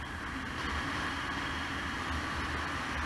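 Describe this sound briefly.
Honda CB500X motorcycle under way on a paved road: a steady rush of wind and road noise, with an unsteady low rumble of wind buffeting the microphone.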